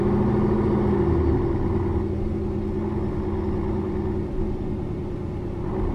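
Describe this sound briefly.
Mercedes-Benz O405 N2 city bus engine running.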